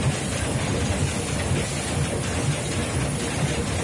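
Screw-making machine running, with a loud, steady mechanical clatter and a repeating beat.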